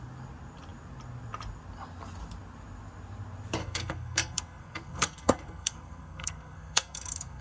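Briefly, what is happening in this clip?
Socket wrench with an extension and spark plug socket clicking and clinking as spark plugs are threaded in and tightened.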